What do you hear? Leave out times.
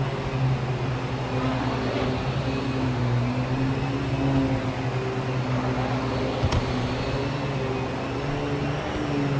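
Vacuum cleaner running, its motor hum drifting slightly up and down in pitch.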